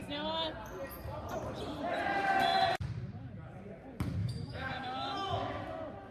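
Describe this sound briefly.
Volleyball rallies in an echoing gym: sharp slaps of the ball being struck by players.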